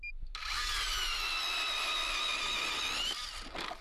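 24-volt lithium electric ice auger drilling a hole through lake ice: a steady high motor whine over a rasping hiss. It starts about half a second in, after a brief high beep, and rises in pitch just before it stops near the end.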